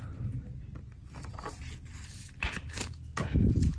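Gloved hands handling a trading card, with faint rustling and one sharp click or tap a little past halfway.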